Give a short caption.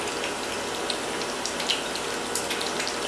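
Two Siamese kittens eating raw food from bowls: quiet, irregular wet smacking and chewing clicks over a steady hiss.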